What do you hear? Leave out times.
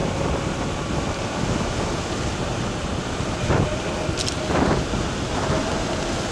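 Heavy wind buffeting on the microphone during a fast mountain-bike descent on asphalt, with steady tyre rumble and frequent sharp knocks from bumps in the road.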